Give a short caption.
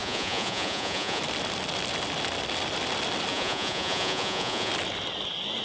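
Battery-powered electric motor and propeller of a radio-controlled model plane, heard from a camera on board, with a steady high whine over a loud rush of wind across the microphone. Late on the rush eases and the whine wavers up and down as the throttle changes.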